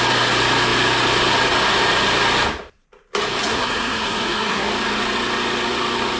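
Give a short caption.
Food processor motor running, its blade churning crumbly pasta dough.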